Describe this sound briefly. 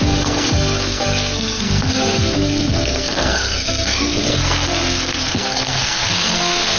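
Paneer cubes sizzling as they fry in hot oil in an iron kadhai, stirred and lifted with a slotted metal spoon.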